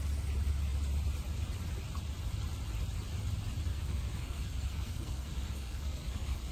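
Steady rush and splash of running water from a backyard koi pond's waterfall, over a low steady rumble.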